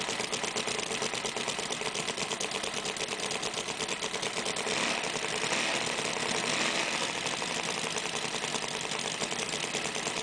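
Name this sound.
model engine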